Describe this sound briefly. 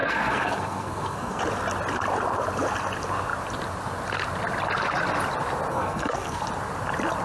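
Canoe paddle dipping and pulling through calm river water beside an inflatable canoe, with irregular small splashes and drips.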